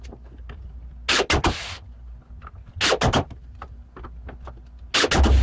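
Four short clusters of sharp clicks and knocks, about a second and a half to two seconds apart, from handling and screwing down wooden chip-rail trays.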